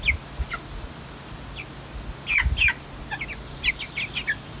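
Month-old Faverolles chicks peeping: short, high, falling chirps in scattered clusters, busiest about two and a half seconds in and again near four seconds.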